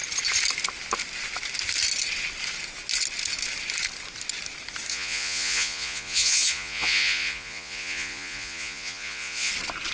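Spindrift snow shower pouring down from above: a hiss of falling snow with many small ticks of ice grains pattering, surging louder several times.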